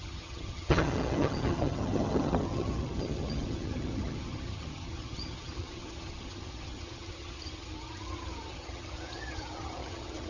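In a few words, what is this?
thunderstorm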